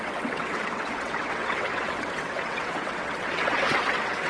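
Steady rush and ripple of a flowing river, swelling slightly near the end.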